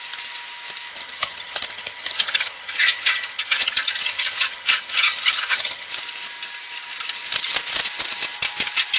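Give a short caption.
Sheet-metal panels, bolts and hardware of a steel blast cabinet clattering as it is assembled, played back fast: an irregular string of sharp clicks, clinks and rattles, with a couple of brief squeaks.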